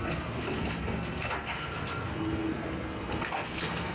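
Washing a dog by hand in a concrete sink: wet rubbing and splashing, with a few sharp knocks and clacks, two of them close together about three and a half seconds in.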